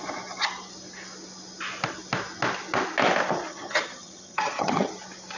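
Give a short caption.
Metal spatula scraping and knocking against an aluminium baking pan while cutting a piece of cake loose and sliding under it: a scattered series of sharp clicks and short scrapes.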